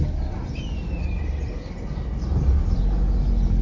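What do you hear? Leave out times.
Outdoor street ambience dominated by a steady low rumble.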